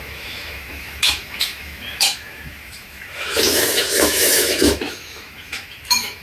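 Spoons and chopsticks clinking against ceramic bowls, a few sharp clinks spread through. About three and a half seconds in comes a slurp of stew broth from a spoon, lasting about a second, which ends with a clink on the bowl.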